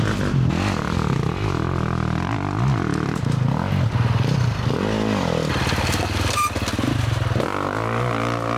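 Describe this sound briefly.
Husqvarna FE350 enduro dirt bike's 350 cc single-cylinder four-stroke engine being ridden hard, revving up and falling back again and again as the throttle is worked over rough terrain.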